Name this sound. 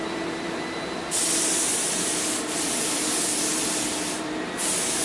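spray gun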